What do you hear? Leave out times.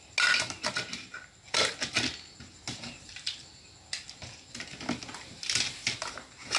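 Plastic toys clattering and knocking against a perforated plastic basket as a baby monkey rummages through them, in irregular bursts of rattling with near-silent gaps between.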